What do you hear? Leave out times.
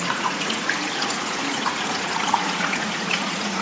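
Small indoor fountain trickling: water running down a wire-mesh column of stones into a bowl of pebbles, faint, with many small drips.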